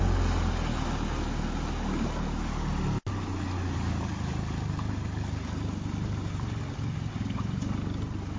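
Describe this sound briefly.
Outboard motor of a small inflatable boat running under way with the rush of water from the wake.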